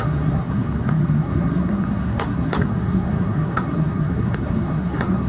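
Sharp, irregular clicks of a screwdriver working a screw out of a Sunbeam 1600 compact hair dryer's plastic shell, two in quick succession near the start and a few more spaced out after. A steady low hum runs underneath.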